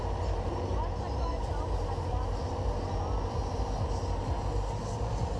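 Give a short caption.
Mondial Turbine thrill ride's drive running as its arm lowers the gondola from the top back down to the loading platform: a steady mechanical hum with several held tones, over a heavy low rumble of wind on the microphone.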